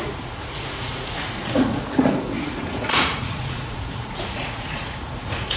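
A few faint knocks and creaks in a quiet, echoing room, with one sharp click about two and a half seconds in.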